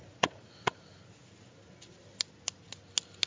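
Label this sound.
clicks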